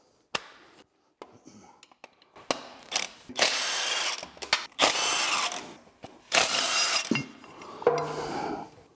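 Cordless impact wrench running in a series of short bursts, about four or five in the second half, backing out the bolts of the LT1 engine's factory motor mounts. A few light clicks come before them.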